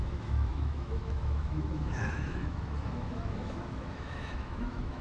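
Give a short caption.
Outdoor town-street ambience: a steady low rumble with faint voices in the background.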